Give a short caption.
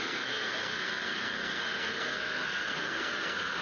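Volkswagen Golf 6 1.4 TSI turbocharged four-cylinder engine pulling under load on a chassis dynamometer during a power measurement run.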